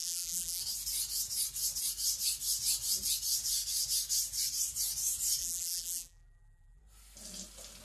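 Steel blade of a Zwilling Five Star chef knife being stroked back and forth on a Naniwa Aotoshi 2000-grit whetstone: a fast, even rhythm of wet scraping strokes, about three or four a second, grinding the blade flank to thin it. The strokes stop about six seconds in, and after a short pause a tap runs into the sink.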